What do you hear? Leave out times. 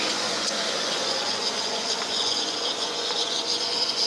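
Steady rasping and rattling from a fishing reel being wound against a line snagged on barnacle-covered tetrapods.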